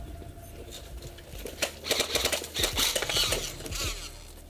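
Clatter and rustle of a person setting off on foot, with footsteps and kit rattling. A dense run of loud clicks comes from about two to four seconds in, then eases off.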